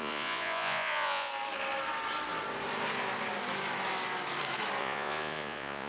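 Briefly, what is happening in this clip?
GT race cars passing one after another, engines revving hard. The engine notes climb as the cars accelerate out of corners and drop as they downshift.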